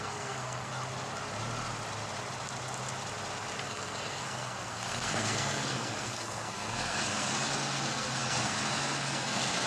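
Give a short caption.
Jeep Cherokee engine running as the SUV drives slowly across a rough field, its pitch rising and falling several times as the throttle is worked, with tyre noise over dry grass.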